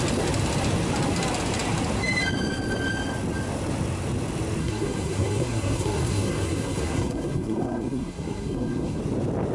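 Passenger train running along the track, heard through an open carriage window: a steady, loud rumble and rattle of the wheels on the rails. About two seconds in there is a brief high squeal.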